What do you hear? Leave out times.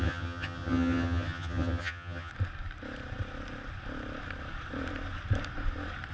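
Enduro motorcycle engine running as the bike is ridden over a rough forest trail, with frequent sharp knocks and clatter from the bike jolting over roots and ruts, heard from a helmet-mounted camera.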